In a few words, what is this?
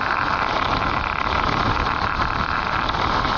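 wind noise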